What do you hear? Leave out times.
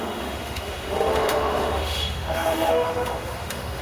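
Busy street traffic noise: a steady engine rumble with several short vehicle horn toots and some voices.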